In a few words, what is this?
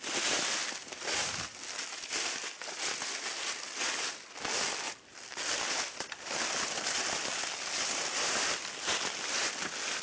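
footsteps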